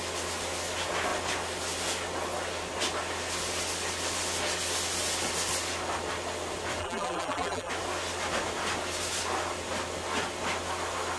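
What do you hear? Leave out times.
Pet grooming dryer blowing with a steady low drone and a hiss that swells in brief surges several times.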